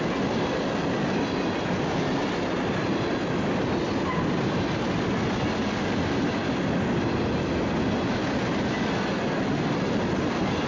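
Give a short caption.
A long string of steel open hopper freight cars rolling steadily past close by: a continuous rumble and rattle of steel wheels on rail, with clickety-clack and a faint thin squeal of wheels.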